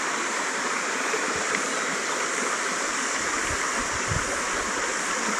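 Shallow stream running over stones and gravel: a steady rush of water.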